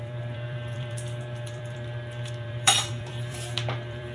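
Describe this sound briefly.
Dishes and utensils being handled: a few light clicks.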